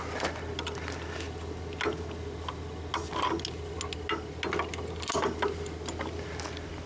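Irregular metal clinks and clicks of a steel winch hook and its spring latch knocking against a steel shackle as it is hooked on, over a steady low hum.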